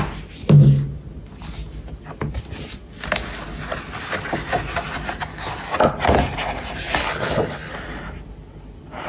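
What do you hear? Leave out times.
Paper pages of a hardcover picture book being turned and handled, rustling and sliding in irregular bursts.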